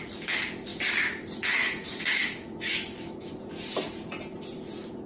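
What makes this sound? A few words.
pepper shaker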